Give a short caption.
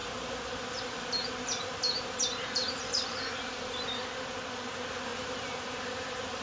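Many honeybees buzzing as they forage on tree blossom: a steady, low, even hum.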